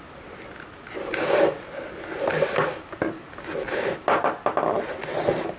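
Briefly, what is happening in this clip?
Fingers handling and rubbing a black leather belt strap close to the microphone: irregular rubbing and scuffing with a few sharp clicks.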